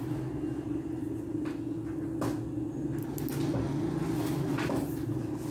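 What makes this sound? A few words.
magnet balls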